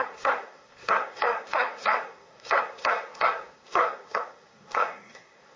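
Chef's knife slicing a cucumber on a heavy polyethylene cutting board: crisp chops about three half a second in short runs, each a knock of the blade on the board with the crunch of the cucumber, stopping about five seconds in.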